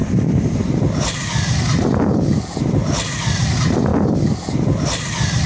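Kyosho Mad Force radio-controlled monster truck driving over loose sand, its motor surging in repeated bursts about once a second.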